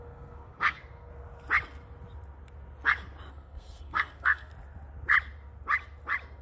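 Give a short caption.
Small dog barking: about twenty short, sharp, high barks, some single and some in quick runs of two or three, with brief pauses between. She is barking at something a man is holding in his hand.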